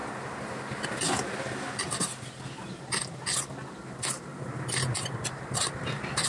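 Utensils clicking and tapping against dishes, about a dozen sharp, irregular taps over a faint low hum.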